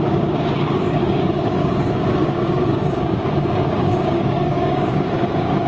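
Waste-vegetable-oil burner with a forced-air blower running steadily, a constant loud rush of flame and fan firing into a brick-lined drum furnace.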